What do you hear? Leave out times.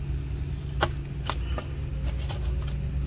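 Old battery adhesive being picked at and peeled off inside a MacBook Pro's case by fingernail and scraper tool: sporadic small clicks and ticks at irregular intervals over a steady low hum.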